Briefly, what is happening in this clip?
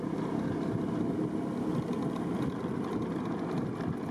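Motorbike engine running steadily while the bike rides along a dirt track, heard from the rider's seat.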